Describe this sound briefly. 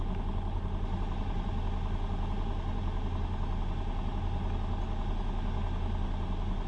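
Cessna 172's piston engine and propeller droning steadily, heard inside the cockpit during approach and landing.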